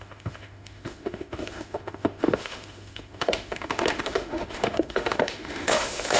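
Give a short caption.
Clear plastic blister packaging being handled and pulled apart by hand.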